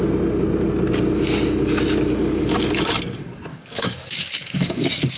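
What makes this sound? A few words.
car engine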